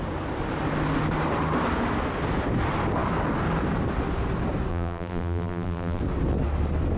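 City road traffic: cars, pickups and vans driving past, a steady mix of engine hum and tyre noise on asphalt.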